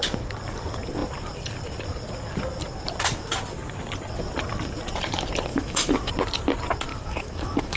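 Close-miked eating sounds from a mukbang: fingers working through biryani, then wet chewing and lip-smacking clicks as chicken is bitten and eaten. The clicks come faster and louder in the second half.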